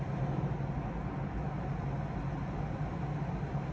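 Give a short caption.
Steady cabin noise of a jet airliner in cruise flight: an even drone of engines and airflow, strongest in the low range, with a few faint clicks.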